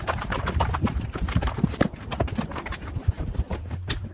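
Footsteps of two people walking on a snow-packed driveway: a quick, uneven run of scuffing steps.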